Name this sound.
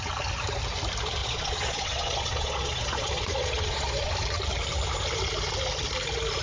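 water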